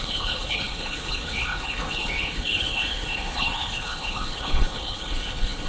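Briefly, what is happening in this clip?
Several birds calling at once, a busy run of short high chirps and trills, over a steady low rumble.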